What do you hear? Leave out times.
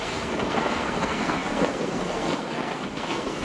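Skis hissing and scraping over packed snow while skiing downhill.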